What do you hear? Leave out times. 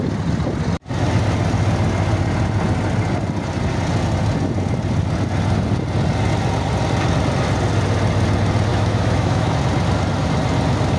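Heavy diesel machinery running steadily under load, its engine sound strongest in the low range.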